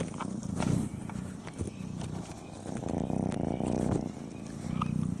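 An African wildcat kitten of about four months purring while having its head scratched: a rapid, motor-like low rumble that swells and fades in waves with its breathing. A few sharp clicks come through over it.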